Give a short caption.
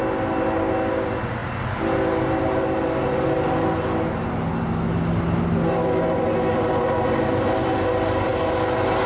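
Air horn of a leading BNSF ES44C4 diesel locomotive, a Nathan K5HL five-chime, sounding a series of long blasts with short breaks as the train approaches.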